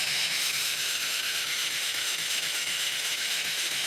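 Single-cylinder vertical reversing steam engine running on steam, its exhaust and valve gear making a fast, steady chuffing hiss.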